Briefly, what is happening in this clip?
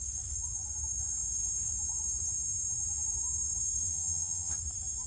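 Steady, high-pitched drone of insects, crickets or cicadas, unbroken throughout.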